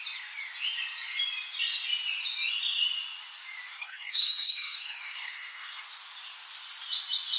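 Chorus of tropical forest birds: many overlapping chirps and high whistled notes, with a louder run of whistles about four and a half seconds in.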